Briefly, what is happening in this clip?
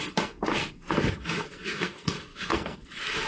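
Hands pressing and shuffling seasoned squirrel pieces around a paper-lined baking sheet.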